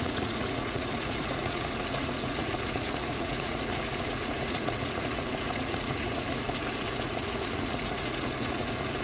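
Pieces of squirrel meat sizzling steadily as they cook in a frying pan in their own juices.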